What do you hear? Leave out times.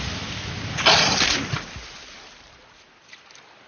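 Rushing water of a breaking wave with a low rumble.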